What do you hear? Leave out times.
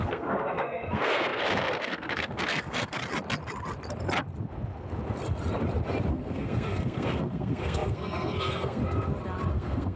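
Wind buffeting the microphone of a moving motorcycle, in gusts, over a steady rush of road and engine noise.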